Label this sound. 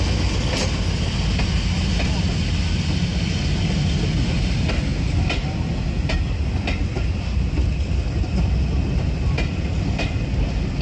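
diesel train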